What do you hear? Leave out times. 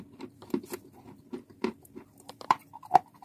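A person biting and chewing pieces of chalk and clay with a creamy paste, close to the microphone.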